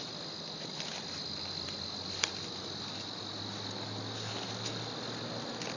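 Steady high-pitched chorus of insects in woodland, holding one pitch throughout, with a single sharp click about two and a half seconds in.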